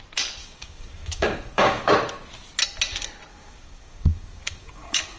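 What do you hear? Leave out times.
Irregular metal clicks and short rattles of a hand socket driver working the cylinder-head nuts of a BMW R100 boxer engine as they are run down crisscross.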